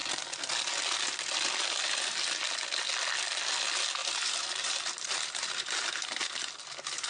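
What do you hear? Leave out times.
Clear plastic packaging crinkled and rubbed by hands close to the microphone.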